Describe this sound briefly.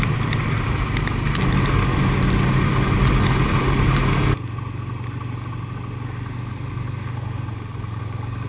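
Snowmobile engine running under way, heard from a camera mounted on the machine, its note changing as the throttle varies.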